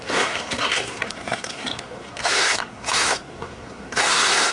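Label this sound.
power drill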